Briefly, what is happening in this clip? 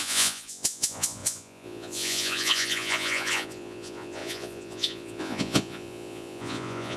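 Kitchen tap running water in short spells, with a few sharp clicks and knocks of kitchen handling.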